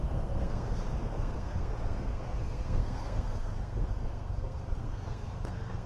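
Wind buffeting the microphone on a moving Honda Click 125 scooter, with the scooter's single-cylinder engine running steadily underneath.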